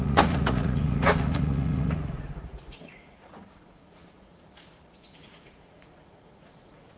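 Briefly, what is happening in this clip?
John Deere Gator utility vehicle engine running steadily, its pitch easing down as it slows to idle.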